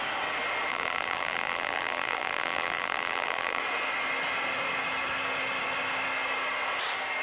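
Hand-held hair dryer running steadily with a rush of air and a steady high whine, then stopping near the end.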